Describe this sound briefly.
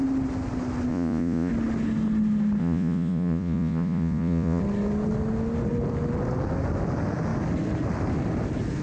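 Kawasaki ZX-6R 636's inline-four engine under way, heard over heavy wind rush.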